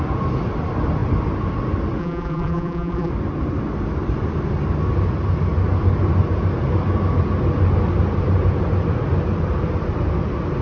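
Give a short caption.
MTR M-train motor car running, heard inside the cabin: a steady low rumble of wheels on track with a whine from the traction motors that drifts up and down in pitch. The whine is the unusual howl this car has had since its overhaul.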